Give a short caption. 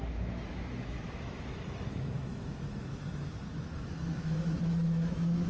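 New Routemaster hybrid double-decker bus pulling in and passing close by over a steady rumble of road traffic.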